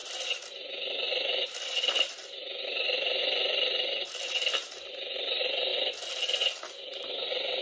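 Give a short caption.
Battery-powered Hungry Rattlesnake & Gold Digger toy snake running: its small motor whirs steadily as the head swings.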